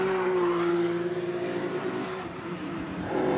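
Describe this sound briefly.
Opel Manta race car's engine running hard as it passes on the circuit.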